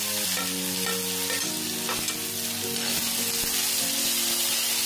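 Chopped onions hitting hot oil in an iron kadai and sizzling steadily while a steel spatula stirs them, with light clinks of the spatula against the pan.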